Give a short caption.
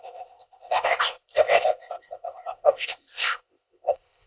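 Fountain pen nib scratching across reporter's notebook paper in cursive handwriting, a string of short strokes broken by brief pauses.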